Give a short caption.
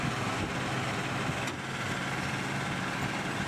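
John Deere 7810 tractor's six-cylinder diesel running steadily as it tows a Strautmann Vitesse silage wagon through the grass, with a thin steady high whine over the engine noise.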